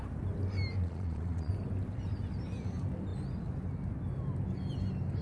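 Gulls calling: several short, high cries scattered through, over a steady low rumble.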